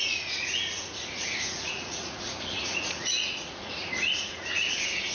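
Many caged pet birds chirping and squawking together, a steady chatter of short, high calls.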